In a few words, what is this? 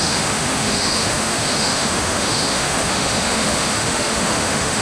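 insects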